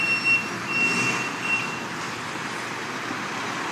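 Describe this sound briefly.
Garbage truck backing up.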